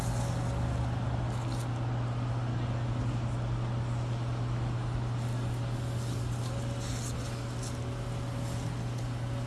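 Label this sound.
traffic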